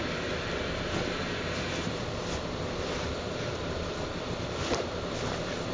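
Steady machinery noise in a confectionery factory, with a few short knocks and rustles as a heavy canvas sack is shifted on a steel worktable; the sharpest knock comes about five seconds in.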